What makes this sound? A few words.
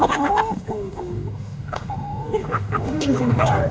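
chicken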